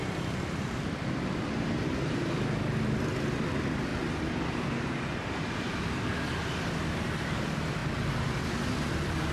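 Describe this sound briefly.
Busy city street traffic: a steady mix of motorbike and car engines passing.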